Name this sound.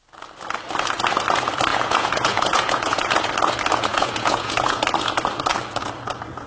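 applause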